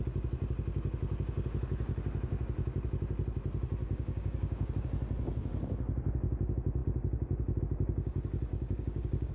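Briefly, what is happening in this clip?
Kawasaki Ninja 250R's parallel-twin engine idling steadily at a standstill.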